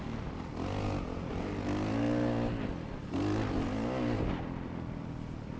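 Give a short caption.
Honda CRF450R's single-cylinder four-stroke engine under a riding motocross rider, revving up and dropping off again and again as the throttle is opened and closed through turns and jumps.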